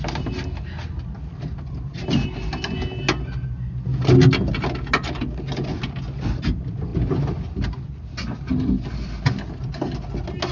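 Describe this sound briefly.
Rustling and scattered clicks from handling an electrical wire as it is fed behind a car's dashboard trim.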